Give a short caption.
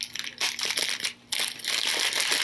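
Paper wrapping crinkling and rustling as it is unwrapped by hand.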